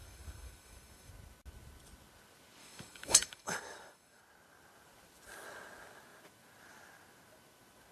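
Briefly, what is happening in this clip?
Driver striking a golf ball off the tee.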